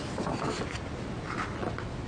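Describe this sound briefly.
Thick glossy pages of a large hardcover photobook being turned and smoothed by hand.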